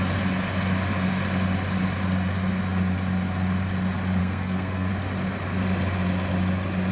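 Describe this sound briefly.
Diesel engine of a crawler rice combine harvester running steadily under load with an even drone while it cuts and threshes rice.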